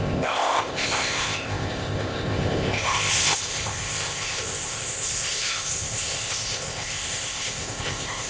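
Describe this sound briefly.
Long freight train of hopper cars rolling past on a curve, the wheels squealing in many short high tones.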